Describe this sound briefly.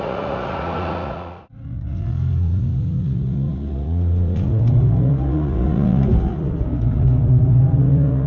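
BMW E46 M3's S54 inline-six, fitted with a K&N intake and Megan Racing exhaust, accelerating through the gears of its manual gearbox.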